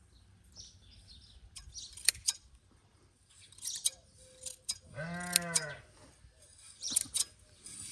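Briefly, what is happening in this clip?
Hand shears snipping through a sheep's fleece in a run of quick, crisp metal snips.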